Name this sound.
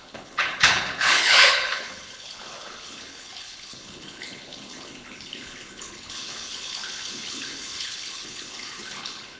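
water tap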